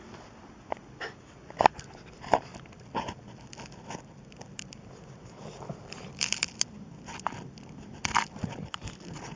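Irregular crunches, cracks and scrapes of dry soil and thin roots in a freshly dug hole under a tree, a few sharp cracks standing out about one and a half seconds in and again near the end.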